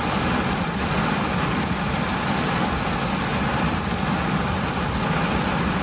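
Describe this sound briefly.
Steady rain on a car's windscreen and roof, heard from inside the car: a dense, even patter with a low hum underneath.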